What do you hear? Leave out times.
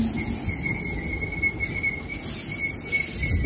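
Class 313 electric multiple unit moving past close by: wheels rumbling and knocking over the rails under a steady high-pitched whine.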